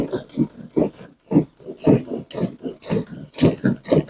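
Hand milking a cow: jets of milk squirting into a partly filled bucket in a steady rhythm of about two to three squirts a second.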